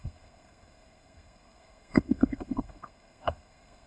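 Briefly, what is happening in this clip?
A few short clicks at a computer, likely a mouse.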